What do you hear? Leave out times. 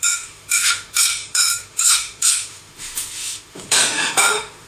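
Metal fork scraping and tapping against a ceramic plate as chopped vegetables are pushed off it into a bowl.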